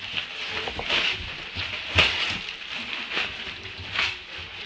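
Golden retriever puppies moving about in wood-shaving bedding: rustling and scratching, with scattered clicks and one sharp knock about two seconds in.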